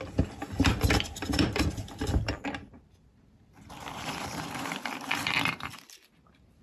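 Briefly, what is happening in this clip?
Hand-cranked cast-metal meat grinder crunching hard biscuits, with clinks of biscuits dropping into its metal hopper.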